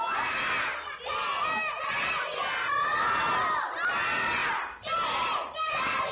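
A group of children shouting and cheering together, in a run of loud shouts about a second apart.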